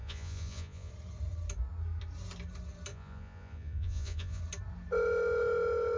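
Rotary dial of an old payphone clicking and whirring as a number is dialed, then, about four and a half seconds in, a loud steady telephone ringback tone: the call is ringing through.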